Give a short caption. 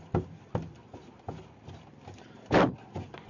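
Irregular clicks and knocks of wires being cut and pulled free from a washing machine's timer panel.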